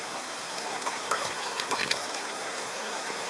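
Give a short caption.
Water rushing and splashing along the hull of a radio-controlled sailboat heeled under sail.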